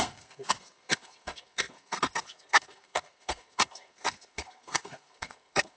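Carpenter's axe (Toporsib Plotnik No. 2) pressed straight down through hemp rope onto a soft cedar board, cut after cut: a quick run of sharp knocks, about two or three a second, played back sped up. These are repeated cuts testing how long a freshly sharpened carpenter's edge stays sharp.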